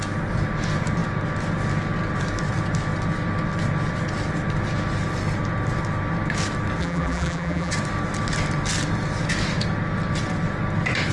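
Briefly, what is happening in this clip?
Steady mechanical hum of bakery equipment, with faint scattered clicks and taps from a blade and metal baking trays as round sourdough loaves are scored.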